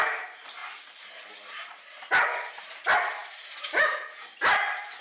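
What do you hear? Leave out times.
A young German Shepherd barking repeatedly while lunging on its leash in bite-work training.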